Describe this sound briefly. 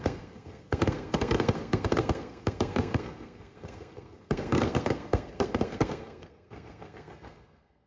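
Aerial fireworks from a La Rosa International Fireworks display.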